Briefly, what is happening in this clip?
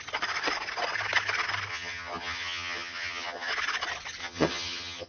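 A flat bench stone rubbed back and forth along the cast-iron ways of an Atlas 10F lathe, a continuous dry scraping, stoning down rough spots on the ways.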